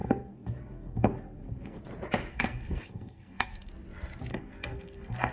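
Metal spoon mashing ripe bananas in a glass mixing bowl. It clinks and knocks against the glass in an irregular rhythm, about two knocks a second.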